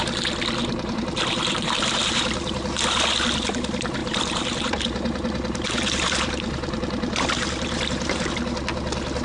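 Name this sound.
water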